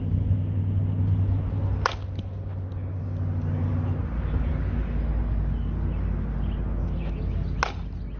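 A Dudley slowpitch softball bat striking a softball twice, two sharp cracks about six seconds apart.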